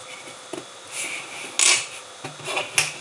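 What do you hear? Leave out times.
Plastic LEGO pieces being handled and pressed together: irregular sharp clicks and clacks with brief rustles between them.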